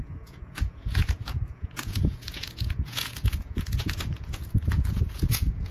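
Plastic shrink-wrap crackling and crinkling as it is slit with a utility knife and peeled off a cardboard retail box, a dense run of irregular sharp crackles and rustles.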